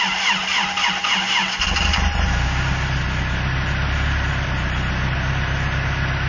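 Pickup truck engine cold-started in freezing weather: the starter cranks for about two seconds, then the engine catches and settles into a steady idle, with no throw-out bearing squeal.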